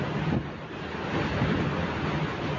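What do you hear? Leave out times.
Super typhoon wind blowing hard with driving rain at landfall, loud and gusting.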